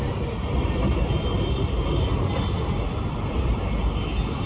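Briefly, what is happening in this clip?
Metro X'Trapolis electric suburban train running at speed, heard from inside the carriage: a steady rumble of wheels on rails with a faint high whine over it.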